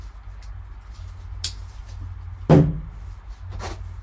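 Handling of a cardboard card box on a tabletop: a light click about one and a half seconds in, then one sharp, loud thump about a second later, with a low steady hum underneath.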